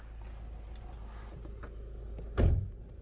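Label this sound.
car door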